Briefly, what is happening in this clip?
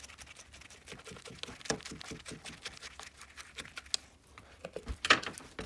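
Metal parts and hand tools clicking, clinking and knocking as an S-57 moped engine is taken apart: the cylinder pried off the crankcase and clutch plates lifted out. The clicks come in irregular runs, with a few sharper knocks standing out.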